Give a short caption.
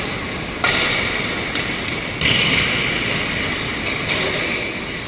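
Badminton rackets striking a shuttlecock in a rally.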